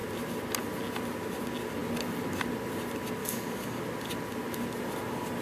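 A few faint clicks from a small screwdriver turning the screw of a plastic toy's battery cover, over a steady background hum with a faint steady tone.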